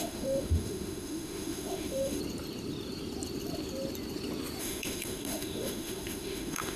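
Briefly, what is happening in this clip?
Outdoor ambience of insects.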